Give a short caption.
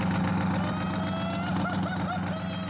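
Twin-turbocharged 2023 Ford F-150 engine idling steadily just after its first start-up.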